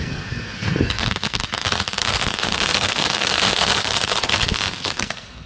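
RGS Summer Sparkle cone fountain firework spraying sparks, with a sharp pop right at the start. About half a second in it swells into a loud rushing hiss with many crackles, then dies away near the end.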